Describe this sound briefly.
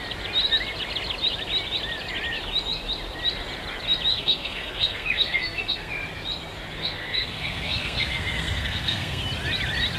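Outdoor ambience of many small birds chirping and twittering.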